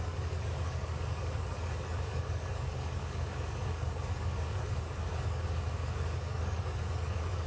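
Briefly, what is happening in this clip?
Coin-operated rice polishing machine running, its motor and mill giving a loud, steady low hum while unpolished rice drains from the hopper into the mill.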